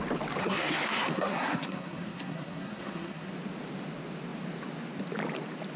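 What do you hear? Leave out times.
Open-water ambience from a small kayak: wind on the microphone with low gusting rumbles, water lapping at the plastic hull and scattered knocks from handling fishing gear.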